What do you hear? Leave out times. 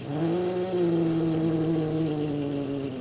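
Cat hissing briefly.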